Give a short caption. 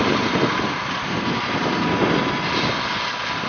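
John Deere 6250R tractor's six-cylinder diesel engine running steadily under load as it pulls a seven-furrow plough through the soil, with a faint steady whine.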